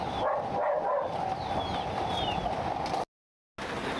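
Animal calls with short high bird chirps over a steady background hiss, cut off by a sudden half-second of silence about three seconds in.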